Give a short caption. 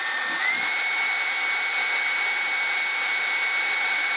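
Black & Decker heat gun switched on.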